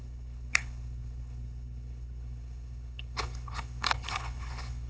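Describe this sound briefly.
A plastic snack bag of caramel corn crinkles as a hand reaches in for a piece.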